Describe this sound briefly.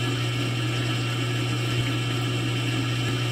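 Steady low hum with a buzzy edge from an electrospray aeroponics rig running, its needle spraying a fine jet of water through the electric-fence wire loop.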